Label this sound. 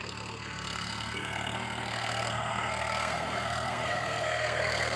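tractor engine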